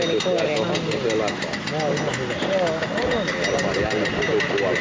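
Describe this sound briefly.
Indistinct voices of people talking, over an engine running steadily.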